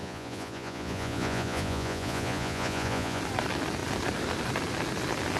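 Steady rain falling, an even hiss scattered with many small drop ticks.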